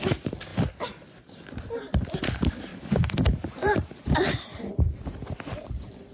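Handling noise from a phone being moved about against a leather couch: irregular knocks, thumps and rustles, with a few brief bits of a child's voice about halfway through.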